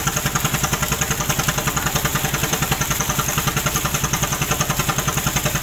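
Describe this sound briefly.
Engine idling steadily with an even, rapid beat.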